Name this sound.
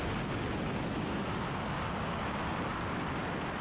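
wind noise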